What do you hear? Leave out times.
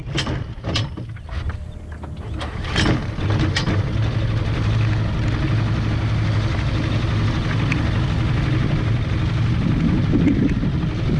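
Predator 212cc single-cylinder four-stroke engine on a Mudskipper longtail mud motor running, driving a canoe.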